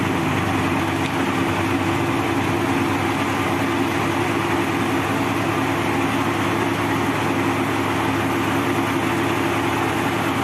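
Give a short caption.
Homemade band sawmill running steadily while a teak log is pushed through its blade.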